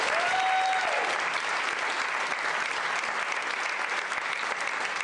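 Audience applauding steadily and loudly, with one short cheer from a voice about half a second in.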